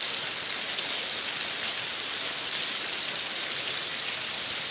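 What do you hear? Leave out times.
Steady hiss of rain, even and unchanging throughout.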